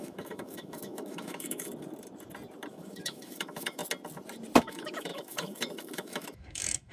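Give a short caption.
A long run of rapid small mechanical clicks from hand-tool work on the rear brakes.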